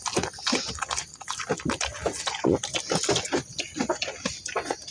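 A goat chewing melon rind: a run of irregular crunches and clicks, with one louder short sound about two and a half seconds in.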